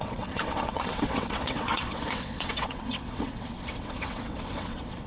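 Small, sharp clicks and smacks at irregular intervals, with a few more in the first half, over a low steady hum: the mouth and hand noises of someone eating a fast-food chicken sandwich and handling its wrapper.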